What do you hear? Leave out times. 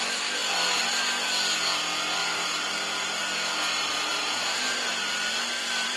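Budget cordless angle grinder with a thick grinding disc grinding the edge of a steel flat bar: a steady grinding rasp over the motor's slightly wavering whine.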